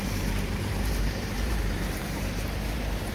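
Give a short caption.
Steady low rumble of outdoor street background noise, with a few faint clicks and no distinct event.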